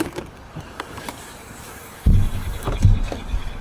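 The rear door of an Alu Cab canopy camper being unlatched and opened: a few light clicks of the latch and handle, then, from about halfway, a loud low rumble for nearly two seconds as the door swings up on its gas springs.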